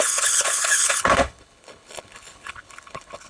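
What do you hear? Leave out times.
Plastic steering linkage of a Tamiya DT-01 buggy chassis clicking and rattling in quick runs as the steering is worked back and forth, a sign of play in the steering.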